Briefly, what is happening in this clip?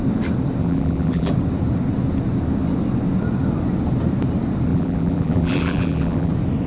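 Wind buffeting the camcorder microphone.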